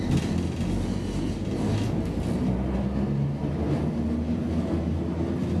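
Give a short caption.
Electric tram running along the track.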